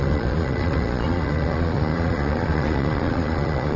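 Steady low rumble of idling vehicle engines, with no change in level.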